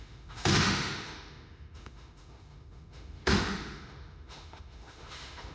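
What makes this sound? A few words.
punch on mitts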